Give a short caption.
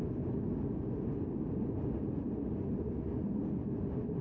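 Seoul Metro 4000 series subway train, with GEC Alsthom GTO-VVVF control, running steadily at speed: a continuous rumble of wheels on rail.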